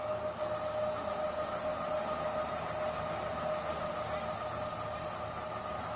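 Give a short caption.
Automatic carpet washing machine running: its motors turn a row of rotating scrubbing brush discs over a wet carpet, with a steady whine over an even mechanical noise.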